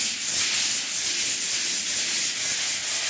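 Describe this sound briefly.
Hand sanding of a cement-plastered wall with a hand-held block, scrubbed back and forth in quick strokes to smooth off its uneven surface.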